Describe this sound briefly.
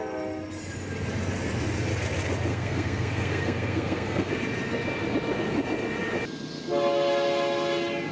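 Real train passing.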